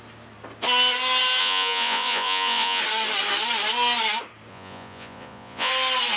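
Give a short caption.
Small grinder with a cutting wheel, run in two spells: a motor whine that wavers and sags in pitch as the wheel bites into the steel.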